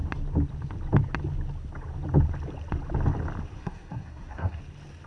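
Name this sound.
kayak hull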